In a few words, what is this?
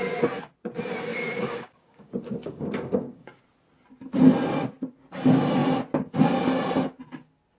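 drill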